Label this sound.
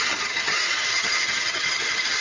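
engine starter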